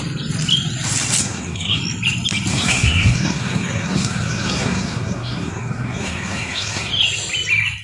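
Small birds chirping now and then over a steady rustle of leaves and phone-handling noise, with a couple of sharp clicks early on.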